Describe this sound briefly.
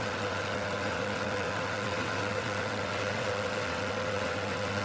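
Sidelifter container trailer's hydraulic power unit running steadily with a held whine while its two crane arms lift a shipping container off the trailer and lower it to the ground.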